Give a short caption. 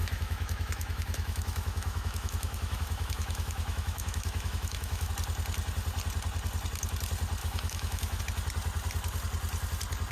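Dry pasture grass burning with scattered crackles, under a loud, steady low rumble that pulses rapidly.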